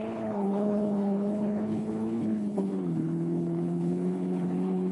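Rally car engine held at high revs, a steady note that drops a little in pitch about three seconds in and then holds.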